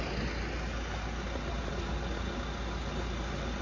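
A vehicle engine idling steadily, a constant low rumble.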